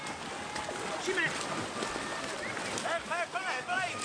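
Water splashing and churning as a boat crew paddles hard with hands and wooden paddles. Voices shout over it, with a quick run of calls near the end.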